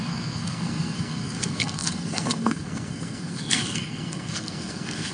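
Outdoor ambience with scattered clicks and rustles, and a brief high squeak that falls in pitch about three and a half seconds in and again near the end, from a baby macaque held by its mother, a sign of distress.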